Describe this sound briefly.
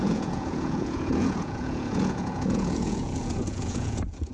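A motor vehicle's engine running and revving.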